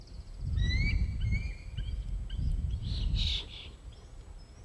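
Wild birds calling with short rising chirps and whistles, one harsher call about three and a half seconds in, over gusts of wind buffeting the microphone.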